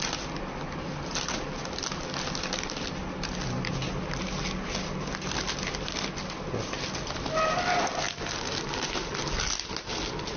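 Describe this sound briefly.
Plastic wrappers of plaster of Paris bandage rolls crinkling and rustling as they are handled, a dense run of small crackles.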